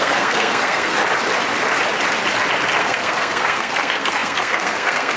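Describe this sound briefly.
Audience applauding.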